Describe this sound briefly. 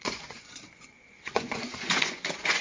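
Bricks and stones knocking and scraping against each other as rubble is shifted by hand, in a handful of separate clacks.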